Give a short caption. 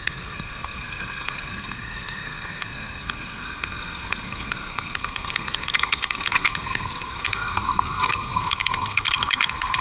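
Kite-mounted GoPro rig jostling in the wind.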